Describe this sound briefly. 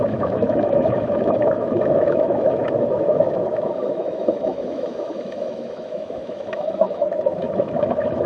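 Underwater ambience as heard while diving.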